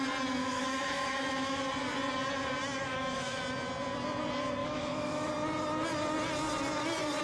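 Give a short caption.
Radio-controlled racing boats running on the course: a steady, high buzzing motor note with evenly stacked overtones, its pitch wavering slightly as the boats race.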